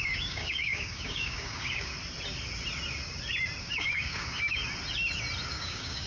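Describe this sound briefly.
Birds chirping in quick clusters of short, high calls over a steady high drone of crickets, with a faint low rumble underneath.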